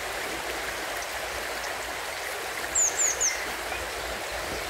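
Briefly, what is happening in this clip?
River water flowing with a steady rush.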